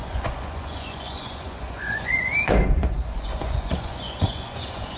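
A rugby ball, passed one-handed, strikes a wooden shed wall with a sharp thud about two and a half seconds in, followed by a lighter knock of the ball near the end. A bird chirps briefly just before the main hit.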